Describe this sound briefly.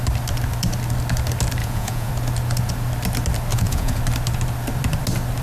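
Computer keyboard typing: irregular key clicks as a line of code is typed.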